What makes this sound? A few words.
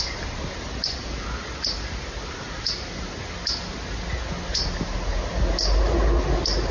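clicking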